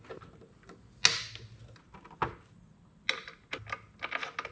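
Metal hand tool and blade-guard parts of a DeWalt DWS779 miter saw clicking and clacking as the guard bracket is refitted: a handful of sharp clicks, the loudest about a second in.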